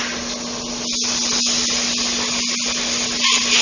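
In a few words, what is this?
airbrush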